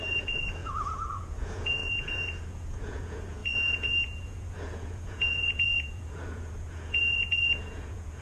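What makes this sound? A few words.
beeper collar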